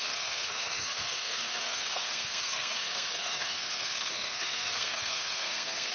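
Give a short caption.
Steady hiss of rushing water from a waterfall inside a cave.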